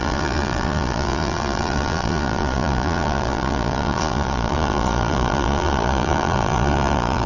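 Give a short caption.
Electric motor and propeller of a small RC pusher airplane droning steadily in flight.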